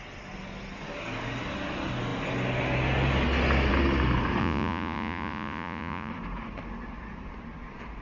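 A motor vehicle passes close by on the street, its engine and tyres growing louder to a peak about halfway through and then fading.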